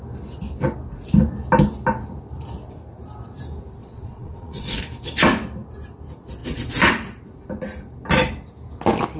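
Chinese cleaver slicing lotus root on a wooden cutting board: single knocks of the blade hitting the board at an irregular pace, a few light ones at first and louder strokes in the second half.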